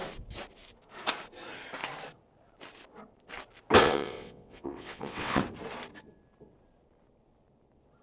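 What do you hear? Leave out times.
Clanks and knocks of a sheet-metal turbine housing, made from two stockpot lids, and its wooden frame being handled and set in place.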